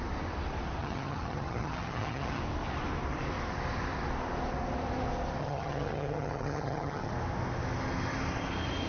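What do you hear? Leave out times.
Interstate traffic passing close by at highway speed: a steady loud rush of tyre and engine noise from cars and trucks going by.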